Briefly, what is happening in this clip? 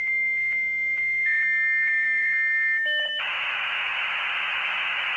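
Dial-up modem handshake.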